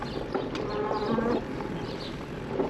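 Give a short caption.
Electric-assist motor of an e-bike whining.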